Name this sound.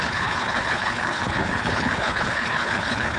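truck engine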